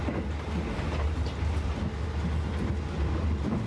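Argo Dwipangga train running, heard inside a luxury-class passenger carriage: a steady low rumble with faint clicks of the wheels.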